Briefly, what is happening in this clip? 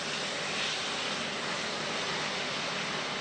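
Rolls-Royce Trent XWB engines of an Airbus A350-900 running at taxi thrust as the jet rolls past: a steady jet rush and whine with a low humming tone.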